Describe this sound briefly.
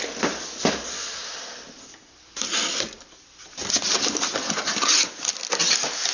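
A box cutter slicing the seals of a cardboard Lego box.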